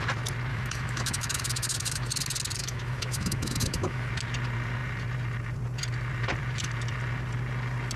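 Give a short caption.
Metal clinks and rattles of hand tools and bolts as a rear cover is fitted to a Chevy 12-bolt differential, with about four short bursts of rapid clicking spread through, over a steady low hum.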